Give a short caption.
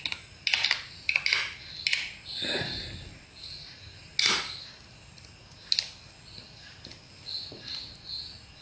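Plastic back cover of a Samsung smartphone being fitted and pressed on by hand: scattered light clicks and scrapes as it snaps into place.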